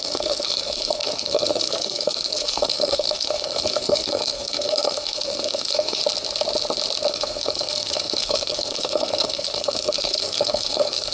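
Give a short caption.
Underwater ambient sound on a rocky reef: a steady, dense crackle of tiny clicks, heard through the camera's underwater housing.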